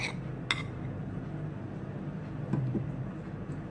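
Two light clinks of kitchenware as chopped green chilies are tipped from a small ceramic dish into a stainless steel bowl, the second about half a second after the first, each ringing briefly. After that only a low, steady background hum.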